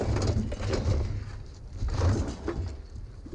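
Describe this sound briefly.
A heavy, rusted steel barbecue grill being shoved and slid onto a trailer: irregular metal knocks, clanks and scrapes as it is worked into place.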